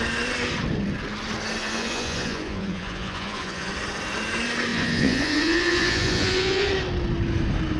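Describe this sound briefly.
Pit bike engine heard from on board during a lap, its pitch climbing and dropping several times as the throttle is opened and closed through the corners.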